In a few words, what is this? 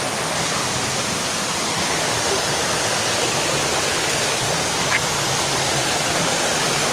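waterfall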